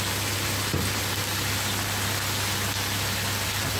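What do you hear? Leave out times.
Sauerkraut sizzling in a frying pan over a gas flame, a steady even hiss.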